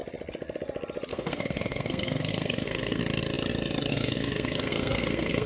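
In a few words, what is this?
engine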